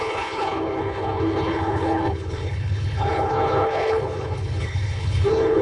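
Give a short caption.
Diesel locomotive five-chime K5LA air horns sounding long, loud chords.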